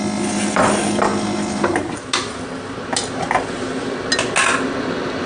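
A metal spoon clinking and tapping against a ceramic mug and a small container, about eight sharp clinks, the loudest near the end. A steady low hum underneath stops about one and a half seconds in.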